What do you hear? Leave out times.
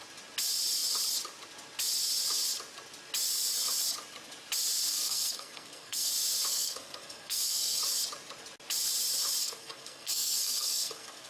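Eyedrop bottle filling and capping machine running in a steady cycle.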